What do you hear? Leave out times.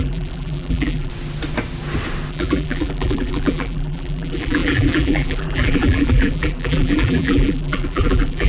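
Continuous typing on a Lumberjack mechanical keyboard in an aluminium case: a rapid, irregular patter of quite muted key-switch clicks. A low steady hum runs underneath.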